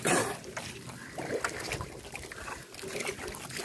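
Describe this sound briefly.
Wet gill net being hauled by hand over the side of an outrigger boat: the mesh rustles, water trickles and drips off it, and the sea splashes at the hull.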